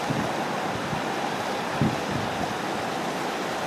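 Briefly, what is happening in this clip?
Steady rush of high-tide River Severn floodwater spilling over a low bank wall.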